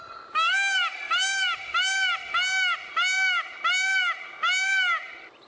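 Indian peafowl (peacock) calling: the tail of a long call at the start, then a run of seven short calls at an even pace, about three every two seconds, each rising and falling in pitch.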